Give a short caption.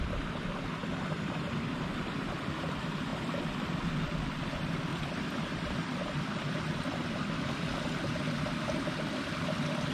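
Water at a river pool rushing steadily over rocks.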